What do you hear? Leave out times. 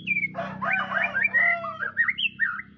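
Young white-rumped shama, just out of its spotted juvenile plumage, singing varied whistled and sliding phrases broken by three dense, harsh chattering bursts.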